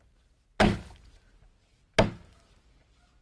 heiligenhaus, kettwiger strasse, äste abschlagen
baum zerteilung mit axt im frühjahr 07, mittags
project: :resonanzen - neanderland - soundmap nrw: social ambiences/ listen to the people - in & outdoor nearfield recordings, listen to the people